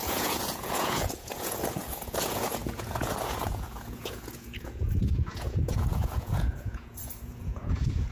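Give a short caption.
Footsteps on gravel and the clicking and rattling of keys and a padlock on a folding metal scissor gate.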